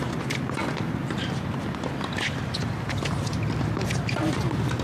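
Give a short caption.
Tennis balls struck by rackets and bouncing on a hard court: sharp pops scattered through.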